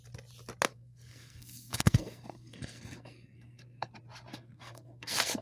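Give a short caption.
Handling noise from plastic DVD cases: a string of short clicks and taps.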